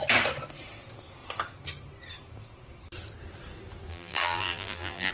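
A sharp knock near the start and a few light taps, then a metal spoon clinking and scraping against a metal mixing bowl of raw chicken from about four seconds in.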